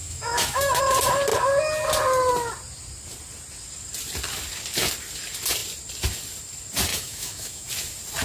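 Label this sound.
rooster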